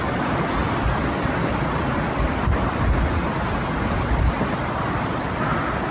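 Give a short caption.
Outdoor ambience.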